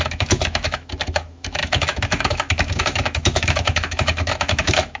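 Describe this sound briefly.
Rapid, continuous typing on an iMAGiC G-Keyboard II Echo plunger-switch keyboard, a dense run of key clicks broken by a few short pauses.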